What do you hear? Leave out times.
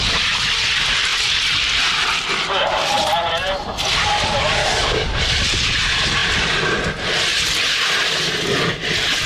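Ice cubes poured from a bucket and packed into a bluefin tuna's body cavity to chill the meat: a long rushing, rattling noise with a few short breaks.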